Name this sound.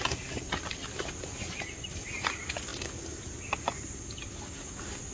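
parakeet feeding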